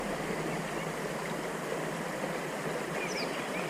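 Steady hiss of creek water flowing, with a few faint high chirps about two and a half seconds in.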